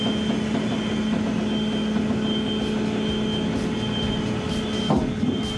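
Diesel engine of a Smash My Trash compactor truck running steadily with a constant hum, and a brief knock about four and a half seconds in.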